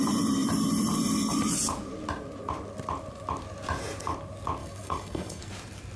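Heavily distorted metal track playing back loudly, which cuts off about one and a half seconds in. After it a click track ticks steadily, about two and a half clicks a second.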